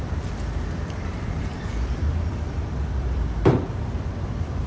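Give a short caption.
Steady low rumble of road traffic going by.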